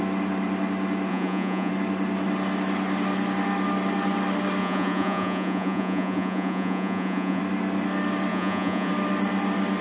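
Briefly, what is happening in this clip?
TigerTec TR408AD CNC router running and cutting plywood.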